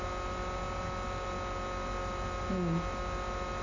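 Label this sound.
mains hum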